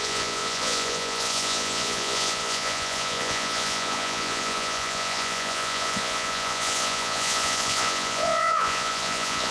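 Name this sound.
stream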